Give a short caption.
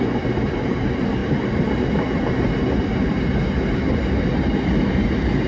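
Freight train of open box wagons rolling past on the rails.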